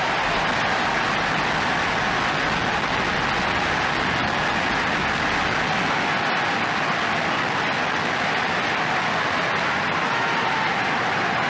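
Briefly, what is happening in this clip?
Steady rushing noise of a large crowd filling a big hall, holding level throughout with no single voice standing out.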